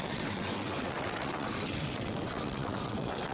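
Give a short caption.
Dirt bike engines running as several small off-road motorcycles ride the track, a steady drone with no pauses.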